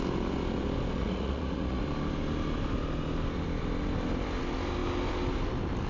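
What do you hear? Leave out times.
Motoland XR 250 enduro motorcycle, a single-cylinder four-stroke, pulling away and accelerating.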